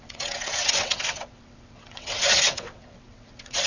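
Carriage of a Brother bulky knitting machine pushed by hand across the needle bed, knitting one row per pass: three clattering passes, each lasting about a second, with short pauses between.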